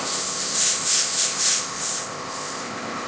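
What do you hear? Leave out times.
Large diesel engine running in an engine room.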